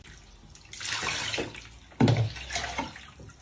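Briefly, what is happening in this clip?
Water poured from a plastic cup over a dachshund puppy standing in shallow bathwater, splashing in several separate pours. A few sharp knocks come between them.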